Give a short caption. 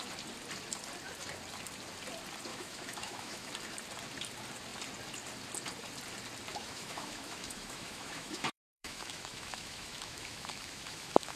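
Steady rain falling, an even hiss dotted with many small drop taps.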